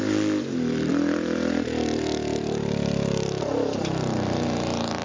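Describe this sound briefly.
Speedway motorcycle engine running hard around a dirt oval, its pitch rising and falling again and again as the bike laps and passes by.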